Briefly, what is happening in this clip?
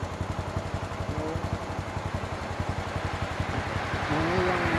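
Road traffic passing: motorcycles and cars go by one after another over a steady low engine hum.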